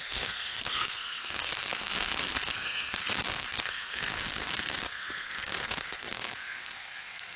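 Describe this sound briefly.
Packaging rustling and crinkling with irregular clicks and rattles as powdered milk is tipped from a packet into a steel camp cup.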